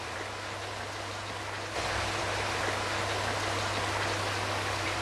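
Steady hiss with a low steady hum, growing slightly louder about one and a half seconds in, and one faint click near the end.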